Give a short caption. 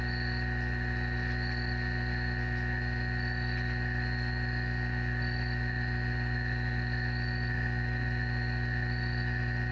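Steady electrical hum on the nest camera's audio feed, with a high, evenly pulsing insect chorus over it.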